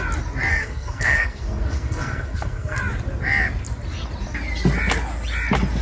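Crows cawing again and again with short, clipped calls. A couple of sharp knocks come near the end.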